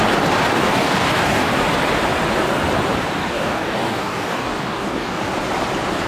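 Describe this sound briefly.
Sea surf washing over shore rocks as the tide comes in.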